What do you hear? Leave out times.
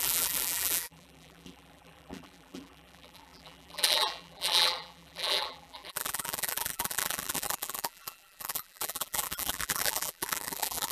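Repeated rasping strokes of a hand file working along the teeth of a buck saw blade clamped in a bench vise, with short pauses between runs of strokes.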